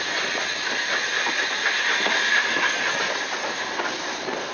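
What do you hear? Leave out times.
Garratt NG.87 narrow-gauge steam locomotive hauling a train, heard from just behind it: steady running noise with the wheels clattering over the rail joints, and hiss.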